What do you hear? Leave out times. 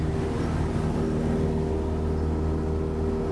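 Cessna 172 Skyhawk's piston engine and propeller running at steady high power during the takeoff roll, heard from inside the cabin.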